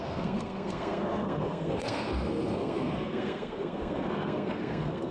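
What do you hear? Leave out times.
Wind buffeting the microphone of a body-mounted camera over sea waves washing against rocks, a dense continuous rumble.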